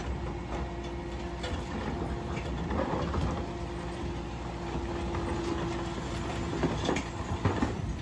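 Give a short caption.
Loadmaster rear-loader garbage truck's diesel engine running as it pulls up and idles, with scattered knocks and clunks as a wheeled trash cart is rolled to the back and hooked onto the tipper.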